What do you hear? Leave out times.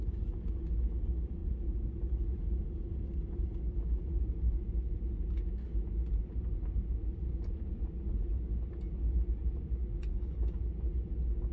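Steady low rumble of a Boeing 737-800 heard from inside the passenger cabin, with no change in pitch.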